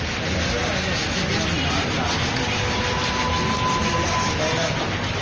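Quick, even rubbing strokes, several a second, like hand sanding, stopping about five seconds in. A faint steady whine comes in about halfway.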